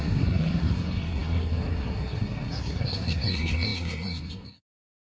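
Outdoor ambience with a steady low rumble, then a bird calling a rapid run of about eight high chirps, about four a second, over the last two seconds before the sound cuts off suddenly.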